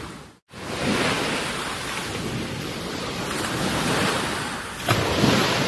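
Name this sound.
wind and waves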